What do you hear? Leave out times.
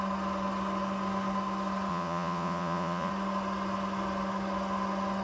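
Scissor lift's motor running steadily as the loaded platform rises, a constant hum with a low steady tone.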